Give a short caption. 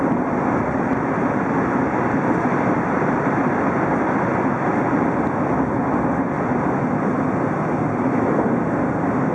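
Steady interior running noise of an E5 series Shinkansen at high speed, heard from the passenger cabin: an even, unbroken rush with no clear rhythm.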